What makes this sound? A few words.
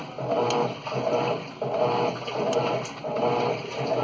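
washing machine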